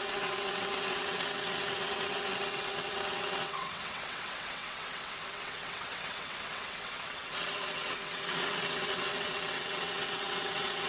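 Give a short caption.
Vertical band sawmill running through a large meranti log: a steady, loud, high-pitched whine with fixed ringing tones as the blade cuts.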